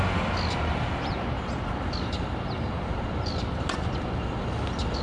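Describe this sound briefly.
Tennis ball struck by a racket.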